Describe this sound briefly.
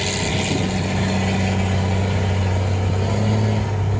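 Four-engine BAe 146 jet on final approach, its turbofans whining loudly, with high fan tones that slowly fall in pitch over a steady low drone.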